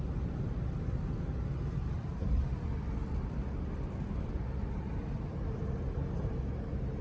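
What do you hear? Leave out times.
Car driving at road speed, heard from inside the cabin: a steady low rumble of tyres and engine, with a few brief low thumps.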